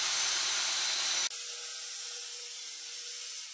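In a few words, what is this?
circular saw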